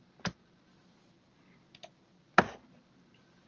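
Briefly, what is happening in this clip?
Computer keyboard and mouse clicks: a few scattered single clicks.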